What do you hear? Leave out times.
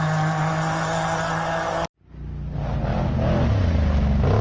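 Off-road race vehicle engine running and revving, its pitch rising and falling with the throttle.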